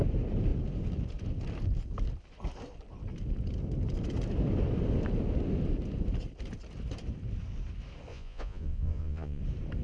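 Mountain bike descending a rutted, sandy dirt trail, heard from a helmet-mounted camera: wind rushing over the microphone and tyres rumbling on the dirt, with scattered clicks and knocks as the bike rattles over bumps.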